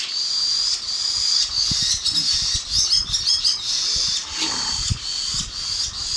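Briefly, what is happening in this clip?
A flock of perched barn swallows twittering, many high chirps and warbles overlapping without a break.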